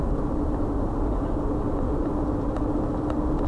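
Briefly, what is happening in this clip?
Steady road and engine noise inside a car's cabin cruising at about 35 mph, with a steady low hum.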